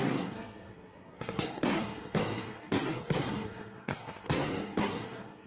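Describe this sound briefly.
Aerial fireworks bursting in quick succession.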